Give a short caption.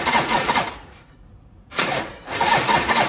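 Harley-Davidson Shovelhead V-twin being turned over by its electric starter in repeated bursts, each with a rapid, even pulse.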